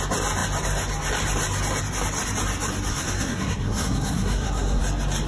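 Oil-paint brush stroking across a stretched canvas: a soft, scratchy rubbing that stops near the end. A low steady hum runs underneath.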